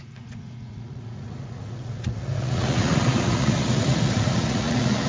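RV rooftop air conditioner switched on at its rotary control: a few knob clicks, then the fan motor hums and spins up, with a loud rush of air from about two and a half seconds in. The fan now starts on its own, with its capacitor replaced.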